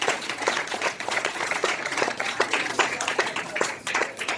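Audience applause, many hands clapping.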